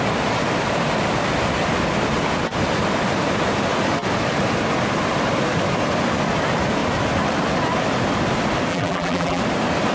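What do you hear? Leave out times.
Willow Creek cascade: white water tumbling over rock slabs and small drops, a steady rush.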